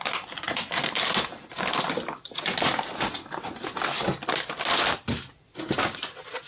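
Clear plastic wrapping crinkling and cardboard filament boxes rustling and knocking against each other as a boxed 3D-printer filament spool is handled and pulled from a shipping carton. The noises come in irregular bursts.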